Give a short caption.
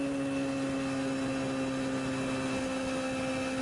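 Yamaha YZF-R6 sport bike's inline-four engine running at steady riding revs, its pitch easing up and down slowly.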